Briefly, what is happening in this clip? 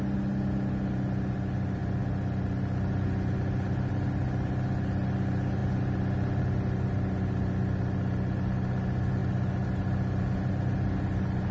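Cessna 182's SMA turbocharged four-cylinder diesel engine and propeller running steadily on approach to land, heard inside the cabin as a loud drone.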